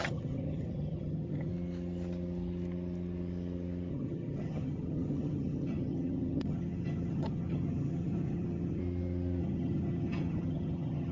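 An engine running steadily, a constant low hum at an unchanging pitch.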